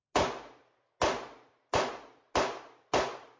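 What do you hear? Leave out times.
A shot timer's start beep.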